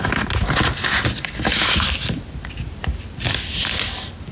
Sound effects > Objects / House appliances
Folding paper
Folding layers of paper
flatten, fold, paper